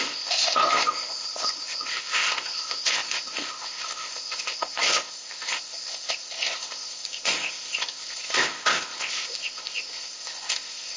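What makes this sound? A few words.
tapping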